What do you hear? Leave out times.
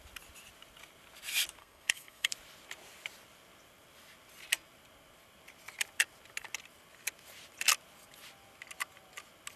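Irregular clicks, rubs and light scrapes of a rifle being handled and adjusted at the stock and action.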